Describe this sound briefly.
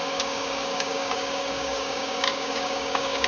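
Scattered light clicks and taps of hands handling a wooden disc and a right-angle drill adapter in a drill press chuck, over a steady background hum.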